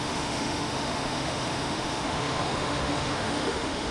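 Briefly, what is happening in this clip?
Wood-Mizer LT35 hydraulic sawmill running, its engine-driven band blade sawing lengthwise through a fire-burned log.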